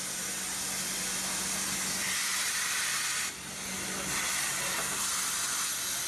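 Compressed air hissing from a shop air hose's chuck into a truck air-suspension airbag, inflating it to lift the frame off the axle. There is one long burst a little over one and a half seconds in, then two shorter bursts, over a steady shop hum.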